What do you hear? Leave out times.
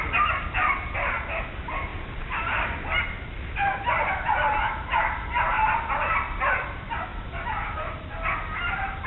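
A pack of beagles baying while running a swamp rabbit's track: a steady stream of short, overlapping, fairly faint cries.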